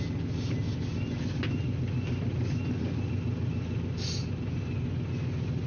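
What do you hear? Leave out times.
A sailboat's inboard engine running steadily as the boat is brought into its slip under power, with a couple of sharp knocks on deck.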